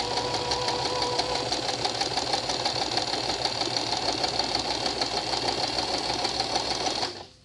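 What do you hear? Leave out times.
Domestic sewing machine running steadily at speed, sewing a zigzag overcast stitch along a fabric edge.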